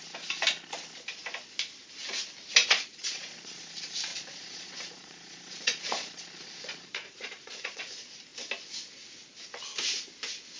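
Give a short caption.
Copper tubing being bent by hand around a round form, clinking and scraping against the form, the other coils and the steel table in irregular clicks.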